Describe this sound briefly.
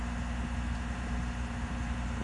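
Heavy equipment's engine idling steadily, a constant low hum.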